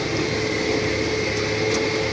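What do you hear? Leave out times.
Tractor engine running steadily while pulling a land-levelling scraper through soil, heard from inside the cab, with a steady whine over the engine noise.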